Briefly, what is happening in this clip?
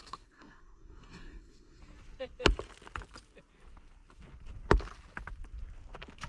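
Metal mattock striking rubble stones.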